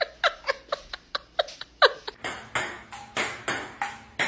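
Table tennis ball struck and bouncing: a quick, even run of light pocks, about four a second. About two and a half seconds in they give way to louder, slower hits, about three a second, as of a rally on a table.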